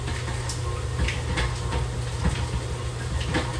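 Stand mixer running with its beater churning banana batter in a steel bowl as the flour mixture goes in: a steady motor hum with scattered clicks and knocks.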